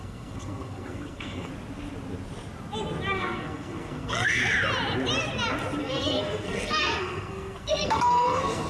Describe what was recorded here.
Construction site nearby, a few birds. Tech Note : Ambeo Smart Headset binaural → iPhone, listen with headphones.